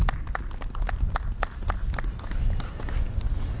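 A small group of people clapping: sparse, uneven hand claps that thin out and stop near the end, over a low wind rumble on the microphone.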